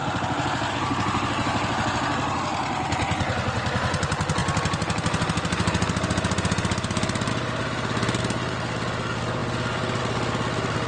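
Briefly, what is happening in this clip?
Two-wheel power tiller's single-cylinder diesel engine running steadily under load as it pulls a loaded trailer through deep mud.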